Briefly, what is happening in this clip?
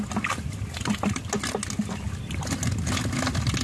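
Hands splashing and squelching in shallow muddy water while groping in the mud for fish: many small, irregular splashes and wet slaps over a steady low rumble.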